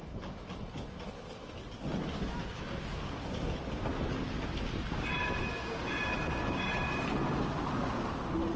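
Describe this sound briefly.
Amsterdam city tram running along the street: a steady low rumble of wheels and running gear.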